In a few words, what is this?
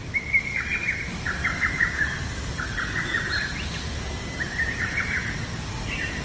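bird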